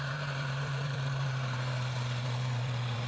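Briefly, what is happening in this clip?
An International Harvester pulling tractor's engine running flat out under full load against the sled, with heavy black smoke from the stack.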